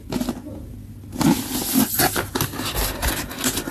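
Cardboard figure box being handled: the printed sleeve slid off the black inner box, with scraping, rustling and a string of light taps and knocks, the sharpest knock about three and a half seconds in.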